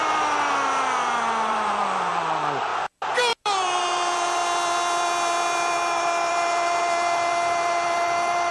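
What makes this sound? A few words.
commentator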